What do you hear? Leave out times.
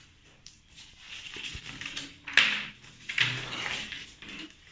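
A sheet of paper being handled on a wooden desk: rustling, sliding and being pressed flat and creased by hand, in irregular bursts.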